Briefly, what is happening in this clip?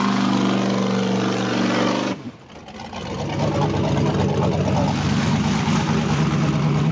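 Rock bouncer buggy's engine running at high revs.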